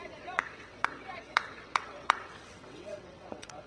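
A person clapping hands five times in quick succession, then a couple of lighter claps or taps, over faint voices.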